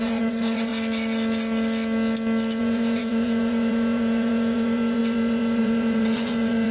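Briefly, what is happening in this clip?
Metal lathe running with a steady motor hum while it turns a wooden pool cue blank.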